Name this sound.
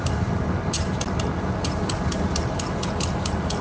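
clicking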